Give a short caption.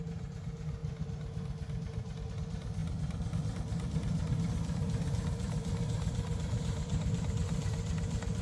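Small vertical marine steam engine with Stevenson valve gear running steadily: a rapid, even beat over a steady hum.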